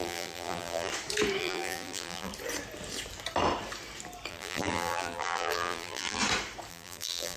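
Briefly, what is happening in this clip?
Eating by hand from plates of swallow and soup: scattered sharp clicks and knocks of the plates and hands working the food, with mouth noises from eating.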